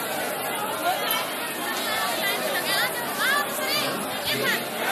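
A large crowd of people talking at once: a steady babble of overlapping voices. A few higher-pitched calls rise and fall above it in the second half.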